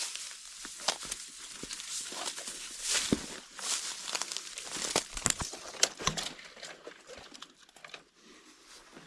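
Footsteps crunching and rustling through dry leaves and brush, with a few sharp snaps.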